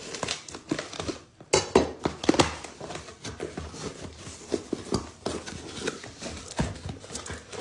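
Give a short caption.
A cardboard shipping box being cut open with a knife and unpacked: the blade scrapes through the packing tape, and the tape and cardboard flaps rustle and crinkle in irregular bursts.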